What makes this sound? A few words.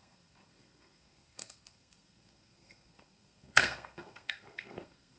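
snips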